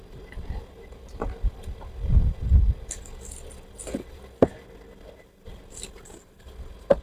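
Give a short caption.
Close-miked eating sounds: mouth smacks and chewing of fried chicken, with scattered sharp clicks and low thumps from hands handling the food.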